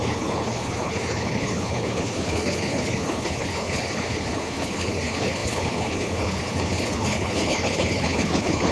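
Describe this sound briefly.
Passenger coaches of an Indian Railways express train rolling past close by: a steady rumble of wheels on the rails with a clattering rhythm and faint high whining tones.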